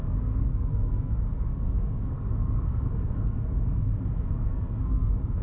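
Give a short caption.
Steady low rumble of a car driving on a highway, heard from inside the cabin: engine and tyre-on-road noise.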